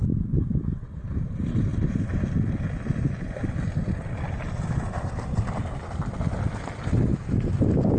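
Wind buffeting the microphone over the low rumble of a Mazda CX-5 2.2 diesel SUV driving through a muddy field, growing louder near the end as it comes close past.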